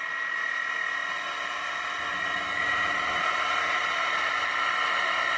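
Chevalier FCL-1840 CNC lathe running its program in auto mode with the spindle at about 2,100 rpm. It makes a steady high whine over a lower hum, growing slightly rougher and louder from about one and a half seconds in.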